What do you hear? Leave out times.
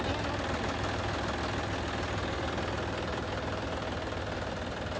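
John Deere tractor's diesel engine running steadily.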